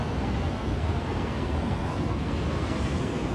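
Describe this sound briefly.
A steady, even rushing noise, like wind or moving water, with no separate splashes or knocks standing out.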